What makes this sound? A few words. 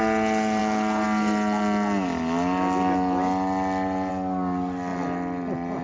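model airplane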